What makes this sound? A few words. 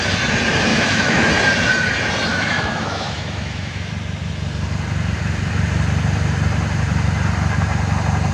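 passing train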